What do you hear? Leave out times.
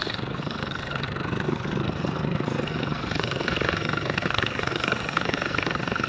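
Large circular sawmill blade ripping lengthwise through a coconut-wood log: a loud, dense, steady cutting noise.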